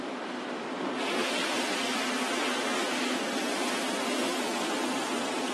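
Steady road and traffic noise of a car driving through a city street, an even hiss that turns brighter and a little louder about a second in.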